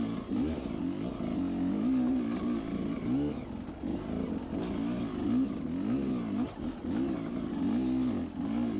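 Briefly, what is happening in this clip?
Dirt bike engine revving up and down constantly under hard riding.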